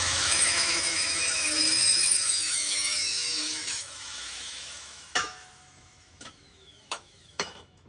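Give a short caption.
Tool work on a gas stove.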